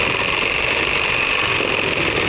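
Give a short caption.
Skil 7.5-amp corded reciprocating saw with a Milwaukee nail-embedded wood blade running steadily while it cuts through the nails holding a pallet deck board to its stringer, so the board comes loose without punching the nails out.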